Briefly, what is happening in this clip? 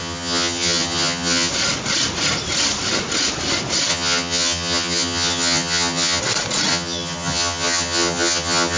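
Hand saw cutting into a wooden pole.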